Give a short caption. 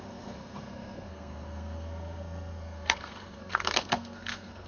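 Car engine running low and steady.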